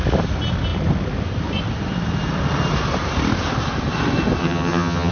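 Jet airliner engines giving a steady low rumble, with a faint high steady whine above it.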